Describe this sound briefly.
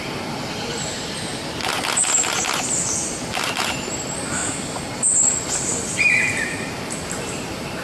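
Birds calling: short high chirps, brief descending whistled notes and a quick run of rising notes.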